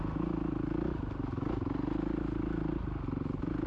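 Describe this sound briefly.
Enduro dirt bike engine heard from on board while riding a rough trail. It revs up and eases off again and again.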